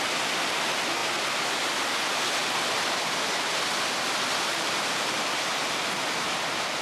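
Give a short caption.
Ocean surf breaking and washing up a sandy shore: a loud, steady rush of water.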